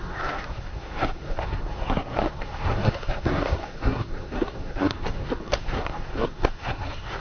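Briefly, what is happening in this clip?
Close-miked crunchy chewing: a person biting and chewing a crisp yellow food, with many irregular sharp crackles, over a steady low hum.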